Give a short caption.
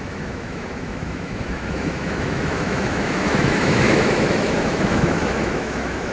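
Small surf washing up over sand and around rocks, rising and falling as waves break.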